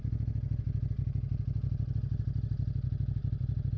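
Motorcycle engine running steadily at low revs with a fast, even throb.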